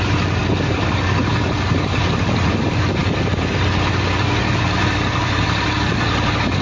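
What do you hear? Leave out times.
A river cruise boat's engine running steadily under way, a constant low hum over the rushing of water along the hull.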